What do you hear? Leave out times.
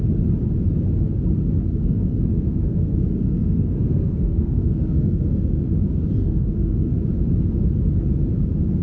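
Steady low rumble of an Airbus A321's cabin in the climb after takeoff: engine and airflow noise heard through the window seat, unchanging throughout.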